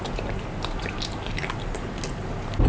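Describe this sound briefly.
Close mouth sounds of a person eating beef ribs by hand: chewing and gnawing meat off the rib bone, with wet smacking and small clicks.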